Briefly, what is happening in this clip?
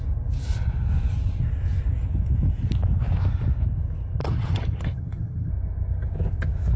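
Jeep Gladiator's gasoline V6 idling, heard from inside the cab as a steady low rumble.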